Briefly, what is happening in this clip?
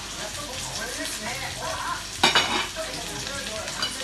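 Meat sizzling in a frying pan on a tabletop gas burner, being turned with chopsticks.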